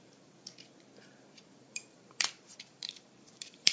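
Scattered small clicks and crinkles of hands working a small diecast toy car free of the rubber band wound around it, with two sharper clicks, one about two and a half seconds in and a louder one near the end.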